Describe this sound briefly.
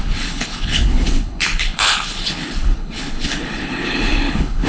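Off-screen handling noise: soft rustling and shuffling.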